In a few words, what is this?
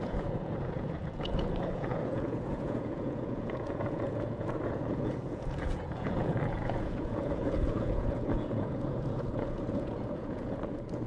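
longboard wheels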